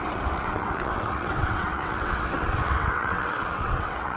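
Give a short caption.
Steady hiss of rain on wet pavement, with a car approaching on the wet road and a low rumble of wind and handling on the microphone.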